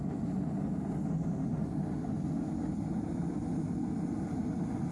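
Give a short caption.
Two TKh steam tank locomotives working hard against each other buffer to buffer: a loud, steady rush of escaping steam and exhaust that does not let up.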